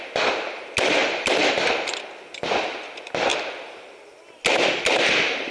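Revolver shots fired in a string, about a dozen sharp cracks spaced half a second to a second apart, each trailing off in an echo. There is a gap of about a second a little past the middle while the shooter moves to a new position.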